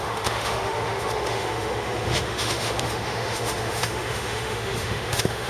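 MAN tanker truck's diesel engine running steadily, with a few light clicks over it.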